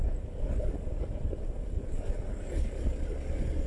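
Motorcycle riding slowly on a rough, narrow lane: a steady low rumble of engine and tyres on the road surface, with a little wind on the microphone.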